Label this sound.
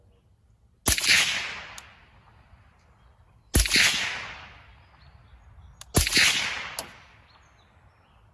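rifle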